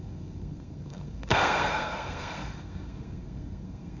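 A woman's deep breath let out in a long, slow sigh through the mouth, starting suddenly about one and a half seconds in and fading away over a second or so: a deliberate relaxing breath in a deep-breathing exercise.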